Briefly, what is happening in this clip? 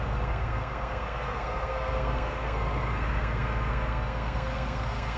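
2006 International chipper dump truck's engine idling steadily.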